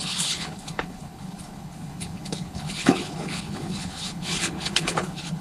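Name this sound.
handling foam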